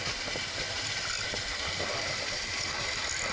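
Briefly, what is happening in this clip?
Water splashing and churning as a hooked wels catfish thrashes at the surface close to the bank, in short irregular bursts over a steady background noise.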